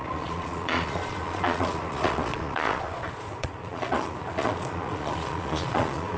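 A spatula working through a mashed potato and shredded chicken mixture in a nonstick pan, scraping and knocking against the pan, with two sharp knocks about halfway and near the end.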